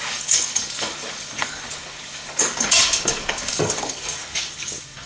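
A dog moving about on a hard floor, with scattered short scuffs and clicks, a couple of them louder about half a second and three seconds in, over a steady low hum.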